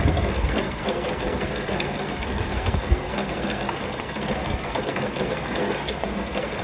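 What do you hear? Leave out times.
Heavy rain falling in a steady hiss, with a few short low rumbles rising out of it.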